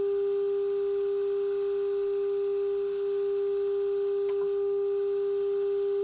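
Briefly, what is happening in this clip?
Steady test tone from the signal generator's modulation, heard through the RCA 66X1 radio's speaker as the shortwave dial is tuned onto the 11.8 MHz signal. It is one unbroken mid-pitched tone with faint overtones, holding the same pitch and loudness throughout.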